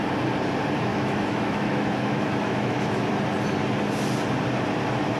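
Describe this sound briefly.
MTR M-Train (Tsuen Wan line) metro train running.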